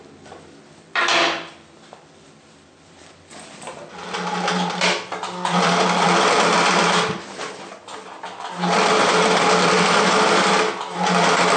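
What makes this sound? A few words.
sewing machine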